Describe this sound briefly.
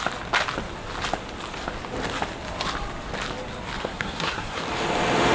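Footsteps of a person walking on a concrete and sandy footpath, irregular scuffs and steps.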